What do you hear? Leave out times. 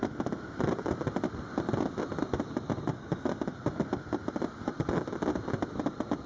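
Aerial fireworks display: a dense, unbroken barrage of shell bursts and crackle, explosions following one another too fast to separate.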